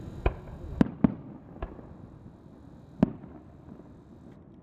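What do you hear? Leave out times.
Aerial fireworks show.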